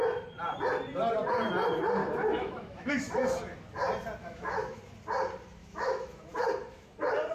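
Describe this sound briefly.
Several men arguing in raised voices, with a dog barking repeatedly.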